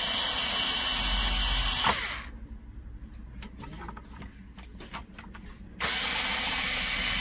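Cordless power screwdriver running in two spells of about three seconds each, backing out the Phillips screws that hold an SSD caddy. Faint clicks come in between.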